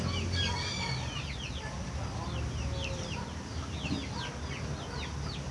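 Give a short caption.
Birds chirping: a continuous run of short, high, falling chirps.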